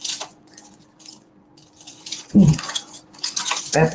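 Light metallic clinks and jingles of tangled jewellery chains being picked apart by hand, in several brief bursts.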